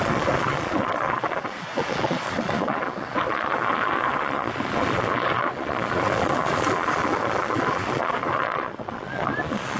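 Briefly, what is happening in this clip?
Wind buffeting the camera microphone in gusts, rising and falling in loudness, over the wash of surf breaking on the shore.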